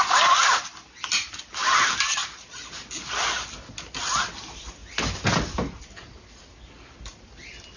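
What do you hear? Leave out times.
A two-piece fishing rod is slid out of its tight-fitting rod bag.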